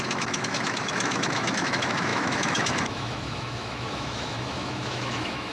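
Tank engine running with a steady drone heard inside the vehicle. Just after the start comes a loud, rapid clatter lasting about three seconds, then the engine drone alone again.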